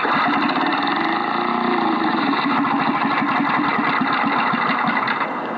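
Small Briggs & Stratton engine on a homemade remote-control car pull-started and running with a fast, even firing rhythm. The firing fades about five seconds in.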